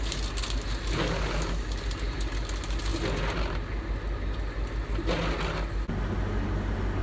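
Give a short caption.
Vehicle engine idling, heard from inside the cab.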